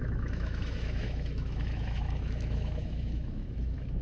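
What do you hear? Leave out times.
Fishing boat's engine running steadily with a low drone, with a few sharp knocks and clatters on deck over it.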